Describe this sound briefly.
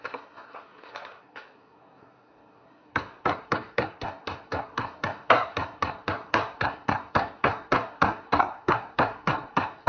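Wooden rolling pin pounding a chicken breast flat through a plastic bag on a wooden cutting board.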